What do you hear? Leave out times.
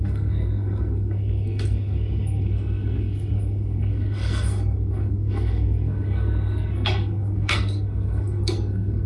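Spoon and fork clinking and scraping against ceramic bowls while eating, in scattered sharp taps, a few louder than the rest, over a steady low hum.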